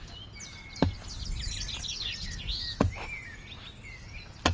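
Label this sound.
pick mattock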